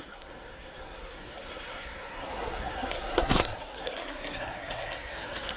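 Water splashing and sloshing at the water's edge as a hooked fish is brought in and landed, with a louder splash about three and a half seconds in.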